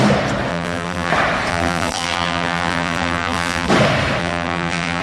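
Three sharp knocks or thumps, about two seconds apart, each with a short ring after it, over a steady background noise.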